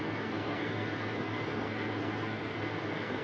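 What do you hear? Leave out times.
Rice seed sorting machine running steadily: a constant mechanical drone with a low hum and many steady tones, unchanging throughout.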